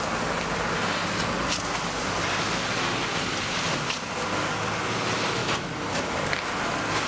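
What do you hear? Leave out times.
Police water cannon truck running with its water jet spraying: a steady engine and pump drone under a loud, continuous rush of water, with a few sharp clicks here and there.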